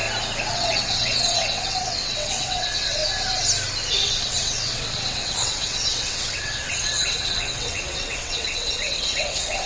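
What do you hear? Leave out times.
Several wild birds calling and chirping over a steady, high-pitched pulsing buzz.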